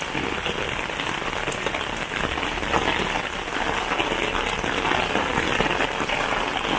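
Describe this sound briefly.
Steady rain falling, a continuous hiss of rain with many small drop ticks throughout.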